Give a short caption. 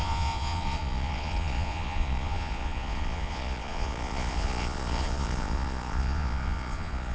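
Electric motor whining under way.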